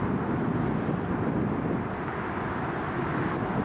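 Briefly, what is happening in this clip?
Steady outdoor rumble of a Seoul Metro Line 2 train crossing a railway bridge at a distance, blended with city traffic noise and wind buffeting the microphone. No single train sound such as a horn, brakes or motor whine stands out from the even noise.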